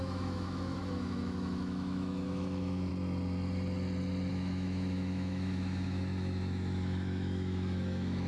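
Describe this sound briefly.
Volvo EC220E excavator's diesel engine running steadily while the machine digs, heard from inside the cab.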